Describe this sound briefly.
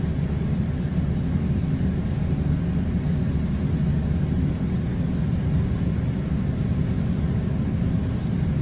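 Air conditioner running: a steady low rumble with a faint hum over it.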